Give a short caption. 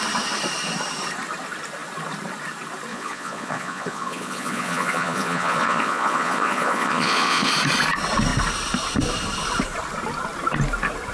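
Underwater sound of a scuba diver breathing through a regulator: hissing inhalations and gurgling, rumbling exhaled bubbles, with scattered clicks.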